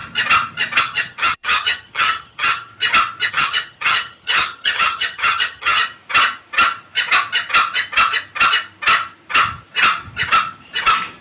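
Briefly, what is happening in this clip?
Green junglefowl, male and female, kekking.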